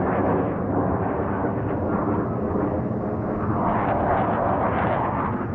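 Military fighter jets flying overhead: a loud, continuous jet roar that swells to its loudest about three and a half to four and a half seconds in.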